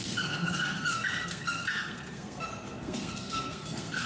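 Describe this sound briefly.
A terrier with a chew toy in its mouth on a hard floor.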